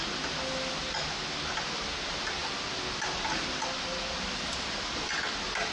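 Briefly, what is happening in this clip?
Scattered sharp metallic clicks and clinks as a wrench works on steel hydraulic hard-line fittings of a tractor loader, at uneven intervals, over the steady hiss of a shop fan.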